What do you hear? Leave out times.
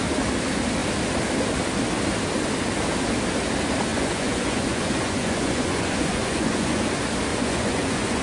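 Mountain stream rushing over rocks in a steady, loud flow of white water. The stream is running high, swollen by days of typhoon rain.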